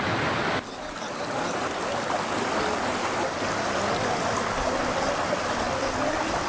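Fast-flowing floodwater rushing, a steady dense noise; about half a second in it cuts abruptly to a slightly quieter, duller rush of water.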